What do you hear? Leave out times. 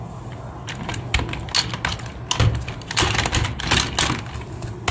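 Hard plastic clicking and knocking at irregular intervals as the boxer figures of a toy boxing-robot set are handled and fitted into the plastic base.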